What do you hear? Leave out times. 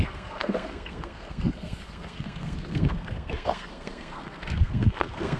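Stand-up paddleboard paddle strokes.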